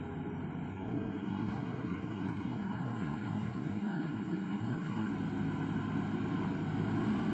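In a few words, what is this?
backhoe loader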